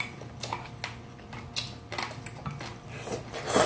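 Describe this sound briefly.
Two people eating noodles and gimbap with chopsticks: soft chewing with scattered small clicks of chopsticks against bowls and a pan, over a faint steady hum.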